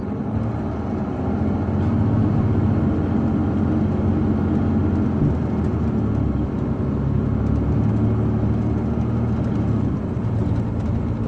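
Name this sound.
bus engine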